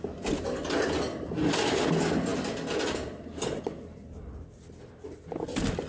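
Clattering and rustling around a wire birdcage, with sharp clicks and a louder burst about one and a half seconds in.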